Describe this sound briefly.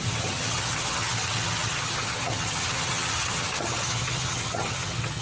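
Mixed vegetables and paneer cubes sizzling in hot oil in a non-stick kadai as they are stir-fried with a wooden spatula, the vegetables nearly fried.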